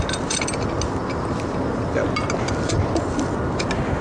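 Light metallic clicks and clinks of a pipe wrench being handled and set against a metal pipe: a quick cluster at the start, then a few scattered ones later, over a steady faint background hiss.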